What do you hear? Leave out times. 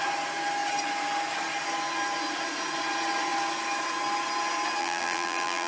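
Portable band sawmill running, its band blade sawing lengthwise through a squared log with a steady whine over the cutting noise.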